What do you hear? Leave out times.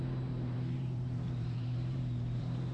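Sea-Doo RXT-X 300 personal watercraft's supercharged three-cylinder engine running steadily at speed under way.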